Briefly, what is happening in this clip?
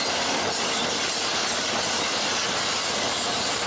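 ZSU-57-2 self-propelled anti-aircraft gun on the move, its V12 diesel engine running with the clatter of its steel tracks.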